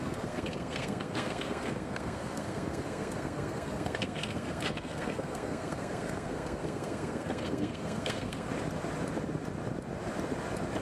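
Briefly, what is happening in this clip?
Commercial vehicle driving on a snow-covered road in a blizzard, heard from inside the cab: a loud, steady rush of driving and wind noise with scattered ticks and clicks throughout.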